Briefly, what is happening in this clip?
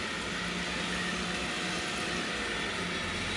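Claas Jaguar 970 forage harvester's MAN V8 engine running steadily, with a heavy low drone.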